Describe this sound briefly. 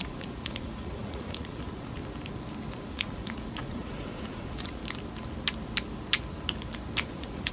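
Baby marmoset suckling from a small feeding bottle.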